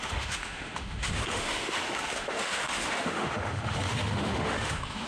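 Legs wading through a shallow creek, the water splashing and sloshing irregularly with each step.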